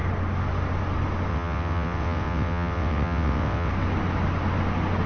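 Steady low hum with an even background hiss, unchanged throughout: the recording microphone's constant background noise, with no other sound over it.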